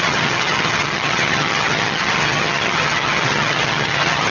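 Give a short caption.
Cashew kernel color-sorting line running: conveyors and vibrating feeders carrying kernels to an optical color sorter, a steady machine hum under a dense, even hiss.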